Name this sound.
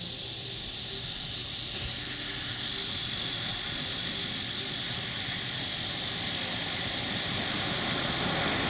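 ambient noise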